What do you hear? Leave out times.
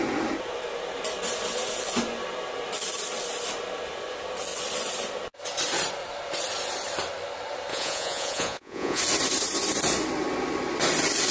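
Stick (arc) welding on galvanised square steel tubing.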